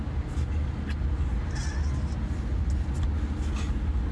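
Steady low rumble of a taxi on the move, heard from inside the cabin: engine and road noise, with a few light clicks.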